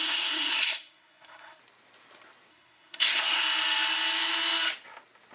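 Electric retractable landing gear (Durafly DH Vampire replacement retract set) on a foam-board RC jet, whining steadily as the gear cycles. One run ends about half a second in, and a second run of nearly two seconds starts about halfway through.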